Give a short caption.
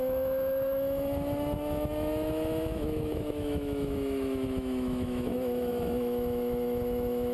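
Sport motorcycle's inline-four engine under way, heard from the bike itself. Its note climbs and sags through the bends, with a few sudden drops in pitch as it shifts up, over a steady rush of wind on the microphone.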